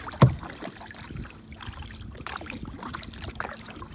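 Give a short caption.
Kayak being paddled in calm water: paddle strokes with small splashes and drips, and many light clicks.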